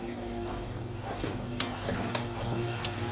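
A steady low electrical or mechanical hum, with a few sharp clicks and knocks in the middle.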